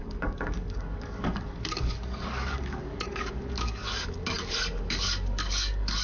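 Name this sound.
metal bowl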